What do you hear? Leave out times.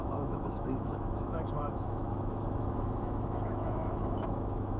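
Vehicle engine and tyre drone heard from inside the cabin at highway speed while overtaking a road train.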